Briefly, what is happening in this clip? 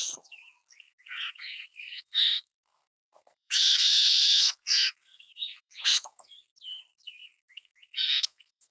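Mountain chickadee calling: runs of three or four harsh, buzzy notes, repeated several times, with short high chips in between.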